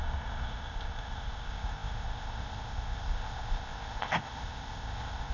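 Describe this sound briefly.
Motorcycle engine running steadily on the move, with a low rumble of wind on the action camera's microphone.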